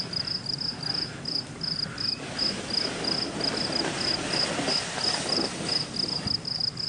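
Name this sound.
cricket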